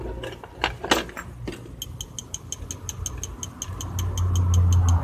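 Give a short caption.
A few sharp clicks and knocks from small parts being handled.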